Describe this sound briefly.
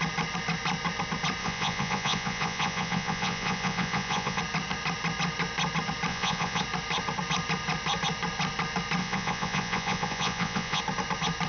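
Hitachi DK505-2 stepper-motor hard drive seeking during a random-access benchmark.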